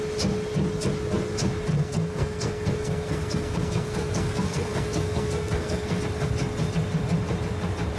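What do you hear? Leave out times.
Narrow-gauge steam locomotive standing, with a steady tone under a background hiss.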